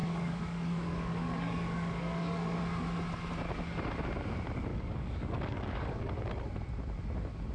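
Sea Fox motorboat running at speed, its engine drone mixed with heavy wind buffeting on the microphone. A steady low hum drops out about three and a half seconds in.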